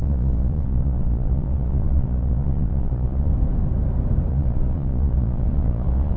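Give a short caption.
DAF truck driving steadily: a constant low engine and road rumble with no change in pace.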